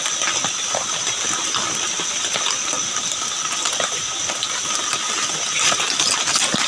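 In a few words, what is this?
insects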